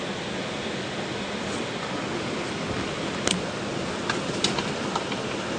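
Steady hiss heard from inside a car, with a few sharp ticks about three and a half to five seconds in.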